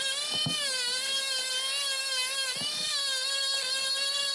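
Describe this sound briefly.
Parkside PFBS 12 C5 cordless rotary tool running with a felt polishing wheel, a steady high motor whine that sags briefly in pitch each time the wheel is pressed onto the ebonite pipe stem to buff it with abrasive paste.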